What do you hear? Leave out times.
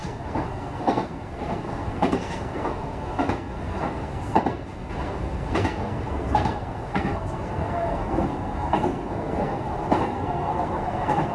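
Inside a 1200 series electric train running at speed: a steady rolling rumble with irregular sharp clacks of the wheels over rail joints.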